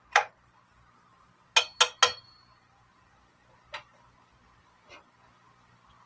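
Metal spatula knocking against a cooking pan: one sharp knock, then three quick taps on the rim with a brief metallic ring, followed by two fainter knocks.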